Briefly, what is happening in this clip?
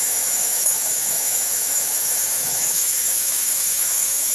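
Kitchen tap running steadily into the sink during dishwashing, with scattered clinks and knocks of dishes, a small cluster of them about a quarter of a minute in.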